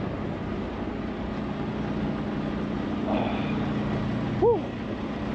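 Heavy diesel truck engine idling with a steady hum. A short rising-then-falling tone stands out near the end.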